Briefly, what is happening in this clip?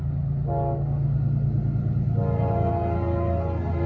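Nathan K5LA five-chime horn on a CSX freight locomotive sounding a series of long and short blasts as the train approaches.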